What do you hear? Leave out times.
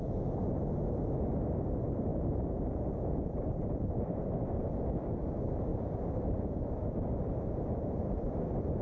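Steady low rumble of road and wind noise from a moving car, even throughout with no distinct events.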